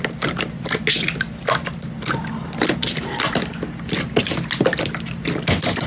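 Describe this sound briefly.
Hands squishing and kneading a large mass of thick slime, giving a steady stream of irregular wet clicks and pops.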